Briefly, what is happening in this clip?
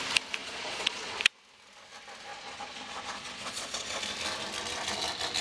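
Model railway train, an Ivatt Class 2MT 2-6-0 locomotive with coaches, running on layout track: a steady mechanical whirring with rapid clicking from the motor and wheels.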